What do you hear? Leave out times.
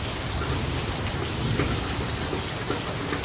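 Steady rain falling.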